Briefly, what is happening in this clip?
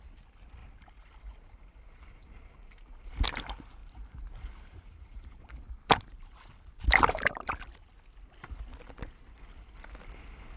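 Water splashing and sloshing around a camera in a waterproof housing as it dips under and breaks the surface, in several sudden loud bursts.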